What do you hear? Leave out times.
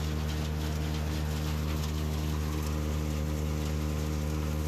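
John Deere tractor diesel engine running steadily at PTO speed, driving a forage blower as chopped corn silage is unloaded into it. A steady rushing hiss from the blower fan sits over the even engine note.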